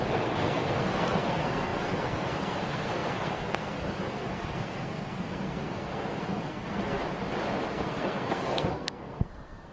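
Heavy thunderstorm rain and strong wind gusts making a loud, steady rushing noise. It drops away suddenly about nine seconds in, with a couple of sharp clicks near the end.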